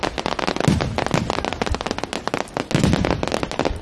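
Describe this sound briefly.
Large fireworks display.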